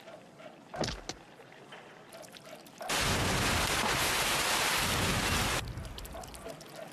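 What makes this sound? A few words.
water splash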